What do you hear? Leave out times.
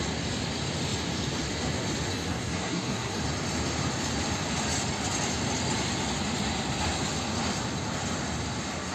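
Freight train of open coal wagons rolling past on the rails: a steady rumble of steel wheels on track that fades as the last wagon draws away.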